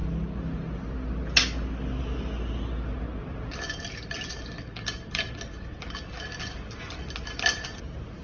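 Dishes and cutlery clinking: one sharp click about one and a half seconds in, then a run of light clinks from about three and a half seconds in, over a low steady hum that fades out around then.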